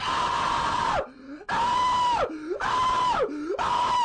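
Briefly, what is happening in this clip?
A young man screaming again and again.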